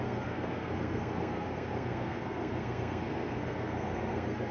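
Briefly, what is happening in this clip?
Steady, loud drone of running diesel machinery in a ship's engine room, a low hum under a constant mechanical rush.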